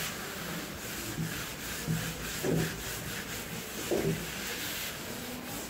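Handheld whiteboard eraser rubbing across a whiteboard, wiping off marker writing in faint repeated strokes, two of them a little louder about two and a half and three and a half seconds in.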